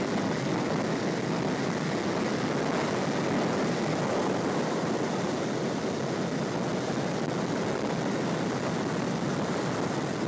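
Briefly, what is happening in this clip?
Steady rush of air around a DG1000 two-seat glider in flight, heard from inside the cockpit.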